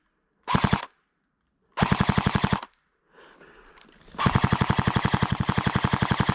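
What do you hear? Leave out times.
Airsoft rifle firing on full auto in six rapid bursts.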